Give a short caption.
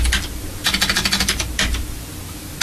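Computer keyboard typing, quiet: a run of irregular keystrokes, including backspaces.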